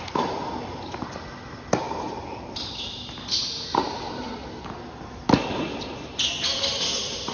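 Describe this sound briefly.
Tennis rally on a hard court.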